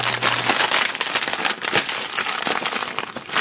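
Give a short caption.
Crinkling and crackling of the cellophane-windowed box of Peeps marshmallow chicks being handled and opened.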